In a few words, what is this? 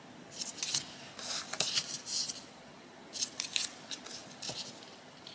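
plastic sheet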